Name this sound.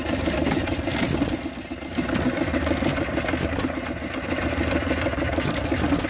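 stationary engine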